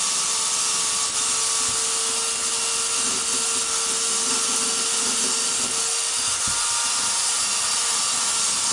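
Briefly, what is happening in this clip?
Chicago Electric finger sander (a narrow-belt electric file) running steadily while its sanding belt works a small wooden carving. It makes a constant high motor whine over a continuous hiss.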